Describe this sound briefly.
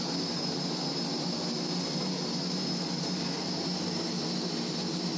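Steady industrial roar with a constant high whine in a shipyard work space while flux-cored arc welding is under way, unchanging throughout.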